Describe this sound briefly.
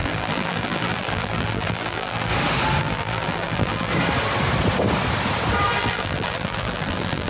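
City traffic on rain-soaked streets: cars and buses passing with a steady hiss of tyres and rain on the wet road.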